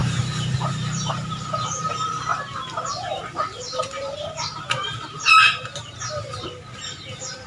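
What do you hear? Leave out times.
Chickens clucking softly.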